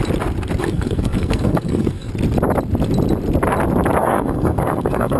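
Mountain bike rolling down a rough dirt trail: tyres crunching over gravel and stones, with rapid knocks and rattles from the bike over the bumps, loudest about three and a half to four and a half seconds in.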